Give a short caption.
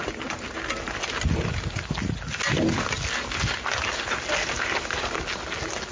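A donkey-drawn wagon rolling along a gravel road, with a scatter of small clicks and rattles from the wagon, its load and the hooves.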